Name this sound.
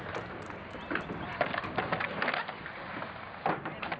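skateboard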